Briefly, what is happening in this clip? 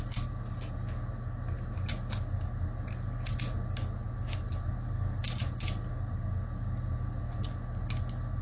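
The two cast-metal pieces of a Hanayama Cast Diamond puzzle clicking and clinking against each other as they are twisted and slid.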